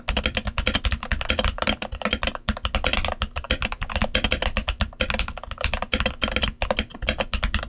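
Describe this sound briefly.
Fast, continuous typing on a Redragon K530 mechanical keyboard with Gateron Milky Yellow linear switches and SA-profile ABS keycaps, modded with the Tempest mod, switch pads and felt: dense, uneven key clacks.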